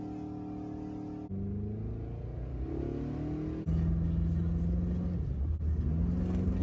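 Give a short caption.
LS-swapped classic Chevy's V8 engine revving and accelerating, its pitch climbing and dropping several times.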